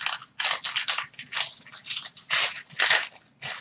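Hockey trading cards being slid off a stack one after another by hand, a dry card-on-card swish about two or three times a second.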